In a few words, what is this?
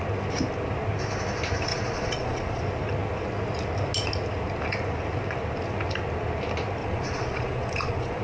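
chopsticks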